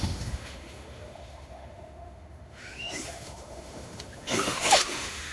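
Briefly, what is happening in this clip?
Traxxas Revo 2.0 RC truck running on the street, its motor whining up in pitch as it accelerates, with several louder stretches as it speeds past on the pavement.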